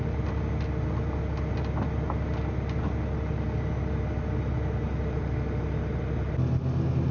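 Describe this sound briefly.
An engine idling steadily, with a few sharp knocks of a wooden crate being handled on a wooden trailer deck.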